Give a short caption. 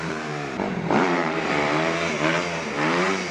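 Suzuki RM-Z250's single-cylinder four-stroke motocross engine held at high revs through a wheelie, the throttle feathered so the pitch wavers up and down.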